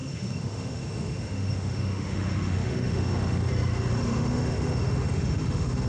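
A low engine drone that swells from about two seconds in and eases off near the end, as of a distant engine passing by, over steady high-pitched tones.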